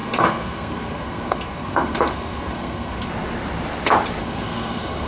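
Someone walking on crutches: a handful of dull knocks on the floor, one every second or two, two of them in quick succession, the loudest near the end.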